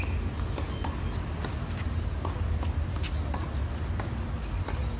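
Tennis ball being struck by rackets and bouncing on a hard court in a practice rally: a string of sharp pops, roughly one every half second to a second, over a low steady rumble.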